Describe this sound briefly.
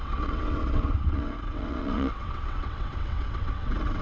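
Enduro dirt bike engine on rough single-track, revving up and dropping back again and again as the rider works the throttle, over a constant rushing noise.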